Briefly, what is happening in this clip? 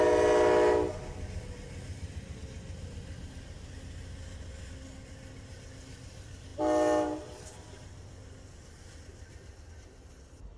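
Amtrak P42 diesel locomotive's multi-note air horn sounding two long blasts and one short blast, the long-long-short pattern that opens a grade-crossing signal, over the low rumble of the passing train.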